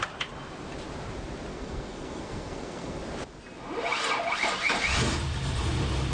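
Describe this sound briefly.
Chevy 5.3 L LS V8 idling steadily.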